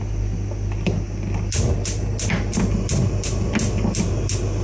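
Spark igniter of a Whirlpool gas hob ticking as a burner is lit: a single click about a second in, then steady, evenly spaced clicks, about three a second, from a little under two seconds in.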